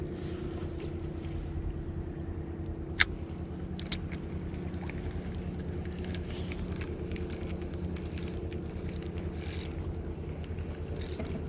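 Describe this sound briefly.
An engine idles steadily with a low hum.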